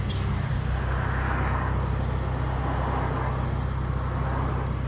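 Car engine hum and road noise heard from inside the moving car's cabin, with a wash of traffic noise swelling about a second in and easing off near the end.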